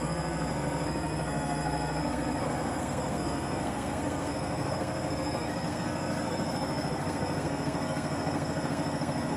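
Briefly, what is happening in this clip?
Front-loading washing machine spinning its drum at high speed: a steady motor hum with a high whine that slowly rises in pitch as the spin builds.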